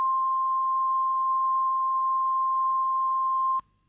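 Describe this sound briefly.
Broadcast videotape line-up tone accompanying the RTÉ countdown clock.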